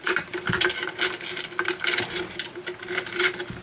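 Steel lighting safety cable and its carabiner clicking, rattling and scraping against the metal bracket of a retractable cord reel as the cable is threaded through, in irregular small clicks. A faint steady hum runs underneath.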